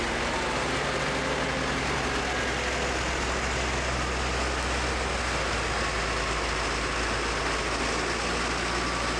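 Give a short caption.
Diesel farm tractors driving slowly past one after another, a steady low engine drone whose note changes as each tractor gives way to the next.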